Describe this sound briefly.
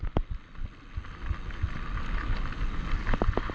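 Enduro mountain bike descending a rough dirt and rock trail, heard from a camera mounted on the rider: a steady low rumble with frequent sharp knocks and rattles as the bike runs over bumps and rocks.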